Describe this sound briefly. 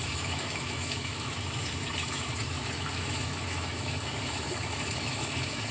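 Pool circulation pump running with a steady low hum, with water rushing and swirling as it is drawn into the skimmer.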